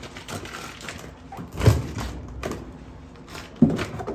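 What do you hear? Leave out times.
Irregular clicks, taps and knocks from tools and furnace parts being handled while servicing an oil furnace.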